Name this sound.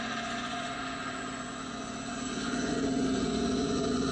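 conical mill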